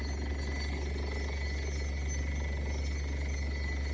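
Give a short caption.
Truck-mounted borewell drilling rig running while it drills a bore, a loud, steady, unbroken machine noise with a strong low hum and a thin high whine.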